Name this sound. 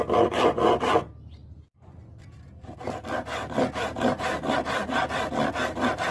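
hand saw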